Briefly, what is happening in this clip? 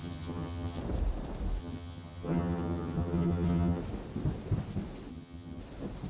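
Thunderstorm: steady rain with rolling thunder.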